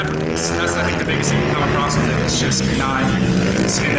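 A man talking, played back from a promotional video through lecture-hall loudspeakers, over a steady low drone.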